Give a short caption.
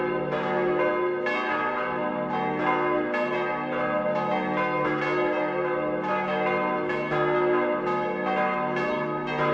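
Several swinging bronze church bells, cast in 1949 by Petit & Gebr.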